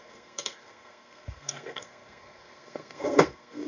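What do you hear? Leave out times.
Scattered light clicks and knocks of plastic drill housing parts and small components being handled and fitted on a wooden workbench.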